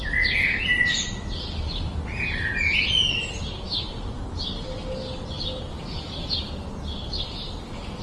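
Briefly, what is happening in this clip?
Forest birds calling.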